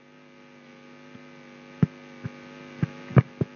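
Steady electrical hum from a public-address system with a live microphone, slowly growing louder. Several short, sharp knocks come in the second half.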